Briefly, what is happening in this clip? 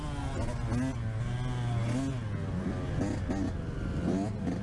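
Yamaha YZ125's 125cc two-stroke single-cylinder engine, heard up close from the bike itself while it is ridden hard round a motocross track. The engine revs up and falls back over and over, its pitch climbing and dropping with each throttle change.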